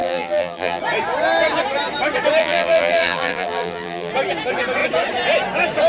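A crowd chattering, many voices talking over one another at once.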